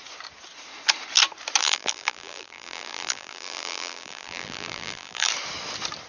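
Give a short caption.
Sharp clicks and knocks of a scoped rifle being handled on its shooting sticks.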